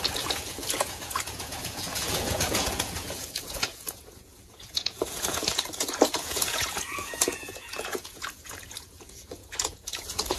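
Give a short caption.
English Modena pigeons bathing, splashing water and flapping their wings in irregular bursts, with low cooing in between.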